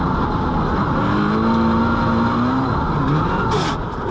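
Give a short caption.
Rally car engine heard from inside the cabin, revving up and down as the driver lifts off and accelerates again.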